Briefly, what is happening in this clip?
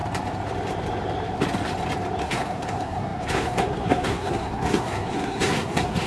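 A cat scrambling in and out of a crinkly fabric play tunnel on a hard floor: irregular rustling, taps and light knocks.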